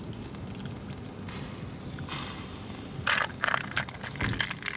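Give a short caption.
Yakitori skewers sizzling over a charcoal grill as a steady hiss.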